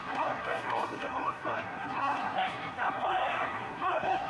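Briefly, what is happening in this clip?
High voices shouting and calling out across a football pitch, several overlapping, from the young players in a match.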